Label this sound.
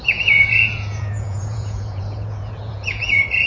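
songbird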